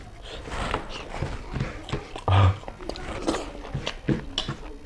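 Close-miked eating sounds: chewing and wet mouth clicks while fingers gather rice off a banana leaf, with one louder thump about two and a half seconds in.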